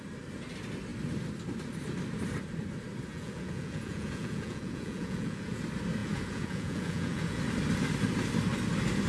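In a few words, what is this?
freight train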